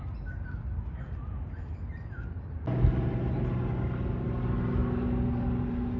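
Birds chirping briefly over a low rumble. About two and a half seconds in, a steady engine hum starts abruptly and carries on at a constant pitch, louder than what came before.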